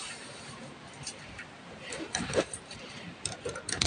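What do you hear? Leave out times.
Budgerigars in a cage.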